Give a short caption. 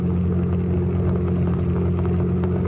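Motorcycle engine running steadily while riding in traffic, over a constant rush of wind and road noise.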